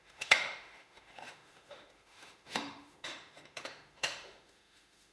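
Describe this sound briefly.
Stainless steel Black Widow exhaust header pipes clinking and knocking as they are handled and slotted together: a string of irregular sharp metallic clanks, some ringing briefly.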